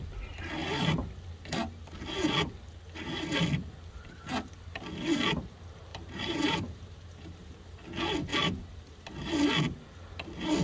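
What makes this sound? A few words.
file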